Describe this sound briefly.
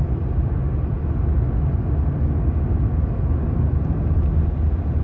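Steady in-cabin drive noise of a car on the road: a low rumble of engine and tyres.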